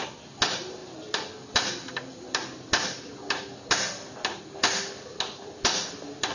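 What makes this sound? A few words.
metal striking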